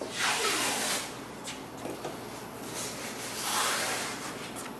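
Painter's tape being pulled off the roll in two noisy strips of about a second each, one near the start and one about three and a half seconds in.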